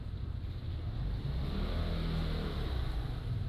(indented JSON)
{
  "title": "通梁古榕, Baisha Township - Below the ancient banyan",
  "date": "2014-10-22 16:32:00",
  "description": "In front of the temple, Below the ancient banyan, Wind, Traffic Sound",
  "latitude": "23.66",
  "longitude": "119.56",
  "altitude": "11",
  "timezone": "Asia/Taipei"
}